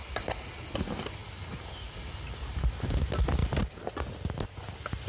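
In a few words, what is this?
ladle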